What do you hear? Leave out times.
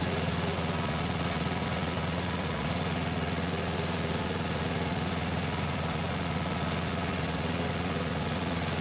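Engine of a Wood-Mizer LT15 portable band sawmill running steadily at an even, unchanging level.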